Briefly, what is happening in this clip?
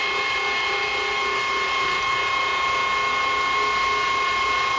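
Wilton 2456 geared-head drill press switched on, its drive coming up at once and running with a steady high-pitched whine.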